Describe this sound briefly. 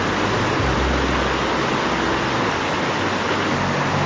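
Shallow stream running fast over flat rock in small rapids.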